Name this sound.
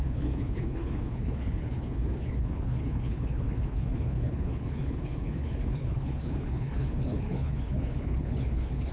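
birds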